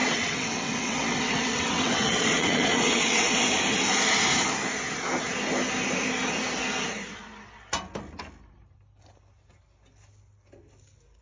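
Handheld blower running steadily as it blows sawdust off a bandsaw sawmill's frame and blade guide, then shut off about seven seconds in and winding down. A few sharp knocks come as it stops, followed by faint small clicks.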